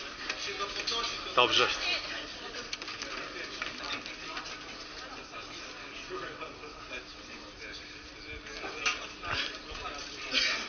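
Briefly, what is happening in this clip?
Indistinct voices and short shouts of people around a boxing ring, echoing in a large hall over a steady low hum.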